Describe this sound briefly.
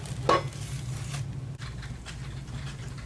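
Round waffle maker's lid being shut: a few light clicks.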